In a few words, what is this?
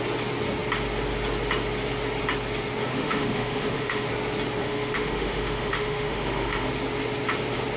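ticking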